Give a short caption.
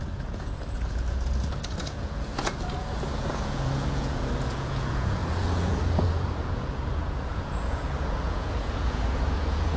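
Steady city road traffic: cars driving past on a busy boulevard with a constant low engine and tyre rumble.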